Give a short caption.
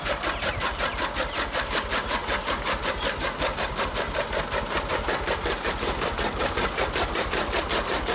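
Tractor-driven chaff cutter chopping green fodder: a fast, even clatter of blade strokes from the spinning flywheel, with the tractor engine running under it.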